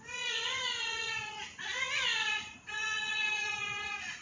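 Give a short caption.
A flock of trumpeter hornbills giving their child-like screaming calls.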